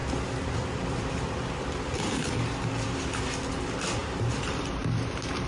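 Box cutter slitting the packing tape on a plastic-wrapped cardboard parcel, with a few short scrapes and taps as the box is handled, over a steady low hum.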